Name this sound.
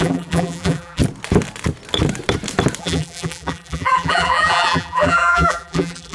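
chopping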